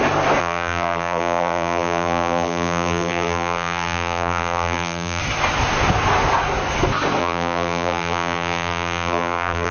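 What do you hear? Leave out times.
High-pressure washer jet spraying water against a car's underbody, a steady hiss with water splashing, over a constant low hum from the washer pump.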